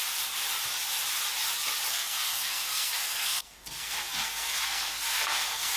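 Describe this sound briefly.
Trowel rubbing and scraping render across a wall in quick repeated strokes.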